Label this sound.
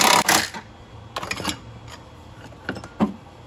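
power tool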